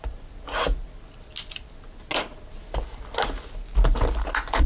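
Foil-wrapped trading card packs being slid out of a cardboard box and handled: a series of short rustling swishes and scrapes with a sharp click, then a quicker cluster of crinkles and clicks near the end.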